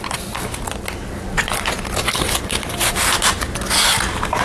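Small cardboard eyeshadow-palette box being handled and opened by hand: scattered light clicks and taps, then a stretch of rustling and scraping of packaging about three to four seconds in.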